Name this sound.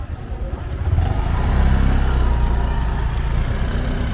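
motor scooter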